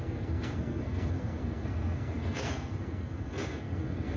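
Steady low rumble of a ship's engines heard from on board, under a wash of wind and water noise. A few short bursts of hiss cut through, the strongest about halfway through.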